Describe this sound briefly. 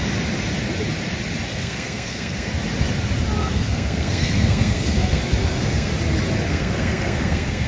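Steady rush of surf and wind, with the low voices of people murmuring nearby now and then.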